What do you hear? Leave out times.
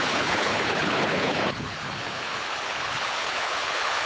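Breaking ocean surf.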